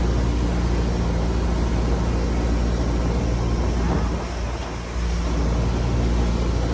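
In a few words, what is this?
boat engine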